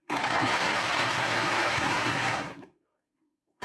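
Countertop blender pureeing leftover vegetable soup, run in pulses: one run of about two and a half seconds, a pause of about a second, then another run starting near the end.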